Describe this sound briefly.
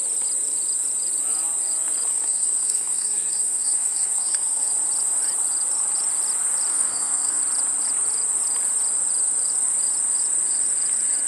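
Steady shrill insect chorus.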